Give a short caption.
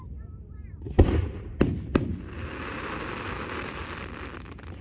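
Fireworks display.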